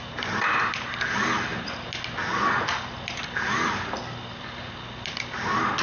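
Small electric motor of a WANTi automatic cat toy humming steadily as it moves its feather wand, with rising-and-falling whirring swells about once a second. Scattered sharp clicks and knocks sound over it, the loudest about half a second in.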